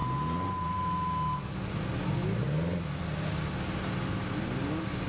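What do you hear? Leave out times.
Suzuki GSX1300R Hayabusa's inline-four engine revving up and dropping back again and again as the motorcycle accelerates and brakes through a tight cone course.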